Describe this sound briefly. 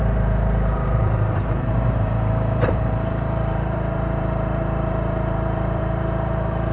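Kellfri mini backhoe's engine running under hydraulic load with a steady whine, as the boom and bucket are worked, with a few sharp clanks.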